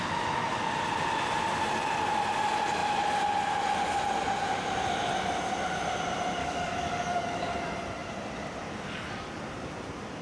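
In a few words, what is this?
vehicle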